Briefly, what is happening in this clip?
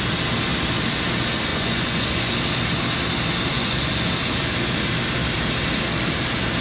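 Shoe finishing machine and shop vac running together: a loud, steady rush of suction airflow over a constant motor hum, while the machine's light Naumkeag sanding pad spins against the cork edge of a sole.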